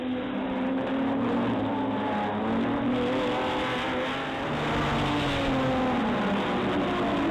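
Historic GT racing car engines at full race speed as several cars pass, revving hard, their pitch rising and falling as they go by. The sound cuts off suddenly at the very end.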